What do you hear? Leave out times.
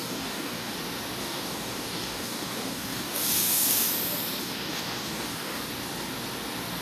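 A São Paulo Metro train standing at the platform, its equipment running with a steady low rumble.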